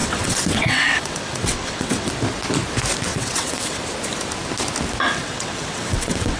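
A kitten scuffling on a blanket-covered sofa as she plays with a piece of foam: scattered soft taps and thumps of paws, with fabric rustles and a louder rustle about half a second in.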